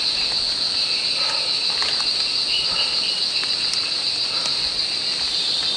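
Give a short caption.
Steady high-pitched chorus of forest insects, crickets or cicadas.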